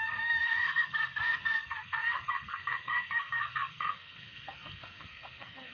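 Red junglefowl clucking: a fast run of high notes that breaks into separate clucks, about four a second, and stops about four seconds in. A few fainter, lower clucks follow.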